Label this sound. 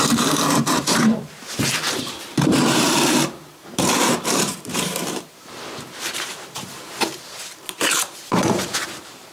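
glue applicator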